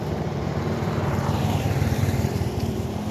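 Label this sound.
road traffic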